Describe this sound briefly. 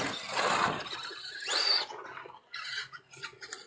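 RC truck driving and jumping off a plywood ramp: separate bursts of motor whine and tyre noise.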